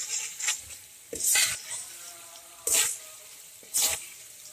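A spoon scraping through mutton and masala frying in oil in a pan, in short strokes about once a second, with the oil sizzling between strokes: the meat being bhuna-fried until the masala clings to it.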